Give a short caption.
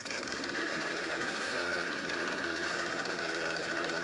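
Homelite string trimmer's two-stroke engine, running mostly on soybean vegetable oil, comes in suddenly and runs loud and steady at high revs, blowing smoke.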